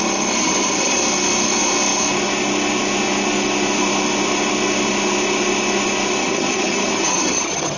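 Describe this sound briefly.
Hercus PC 200 small CNC lathe running at 2000 RPM with a steady machine hum, cutting aluminium.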